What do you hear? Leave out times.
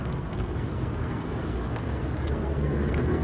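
City street traffic.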